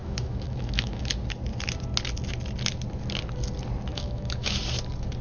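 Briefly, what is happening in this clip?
Paper wrapping crinkling and tearing as a depth micrometer rod is unwrapped by hand.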